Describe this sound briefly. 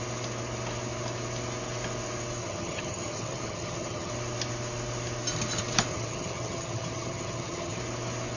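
Steady background hum with scattered light clicks and taps of small metal carburetor parts being handled, as the secondary venturi is fitted to a Holley 4000 air horn with its two screws.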